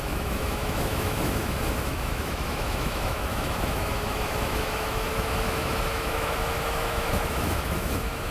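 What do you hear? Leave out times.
Wind rushing over the camera microphone on a moving BMW F800 GSA motorcycle, with the bike's parallel-twin engine running underneath at cruising speed, its note drifting slightly as the throttle changes.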